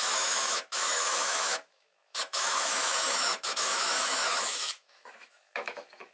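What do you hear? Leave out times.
An electric drill boring into wood in three long bursts.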